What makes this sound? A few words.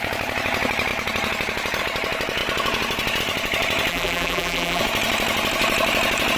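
diesel engine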